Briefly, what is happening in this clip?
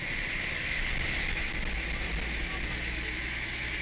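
Mercedes-Benz O 405 N city bus's rear-mounted engine idling at a stop, with a steady low rumble and a constant higher hum.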